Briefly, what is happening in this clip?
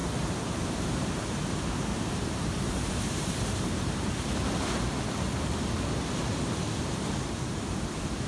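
Pacific Ocean surf breaking and foamy whitewash rushing over the shore in a continuous wash, with wind buffeting the phone's microphone.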